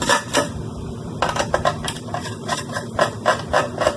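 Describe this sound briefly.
Runs of rapid metallic clicking and scraping as a screwdriver and fingers work a sheet-metal shield cover loose from an LED monitor's circuit board.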